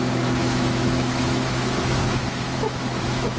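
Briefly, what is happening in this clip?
Towing motorboat's engine running steadily at speed, with the rush of its wake and wind over the microphone.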